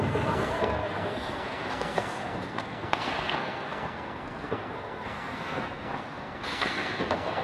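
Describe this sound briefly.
Ice hockey play: skate blades scraping and carving the ice.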